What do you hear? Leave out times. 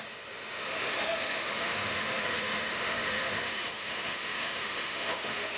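Scotchman CPO 315 HFA-CNC automatic circular cold saw cutting metal tube with a 12.5-inch, 160-tooth blade at about 150 RPM, working through an automatic cycle of three cuts.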